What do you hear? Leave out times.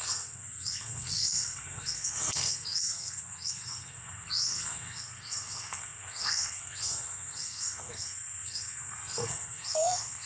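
Outdoor bird and insect sound.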